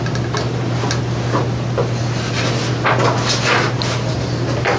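Veterinary Doppler blood-pressure monitor picking up a cat's pulse in the forelimb: a run of short whooshing beats over a steady low hum, the beats growing louder from about three seconds in.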